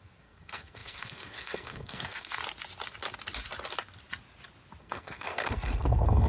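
Small plastic bags of square diamond-painting drills crinkling and rustling as they are handled and shuffled, with a sharp click just under half a second in and heavier, lower handling noise near the end.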